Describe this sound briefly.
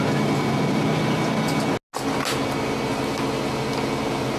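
Steady machine hum with a few sharp clicks and taps from handling the MDF cabinet parts and edge-banding strip.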